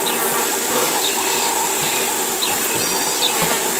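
Flies buzzing steadily around a buffalo carcass, with a few short high chirps now and then.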